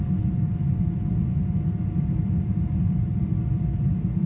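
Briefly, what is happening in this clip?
Inside the cabin of a Boeing 777-300ER climbing after takeoff: the steady roar of its GE90 engines and the rushing air, with a steady whine on top.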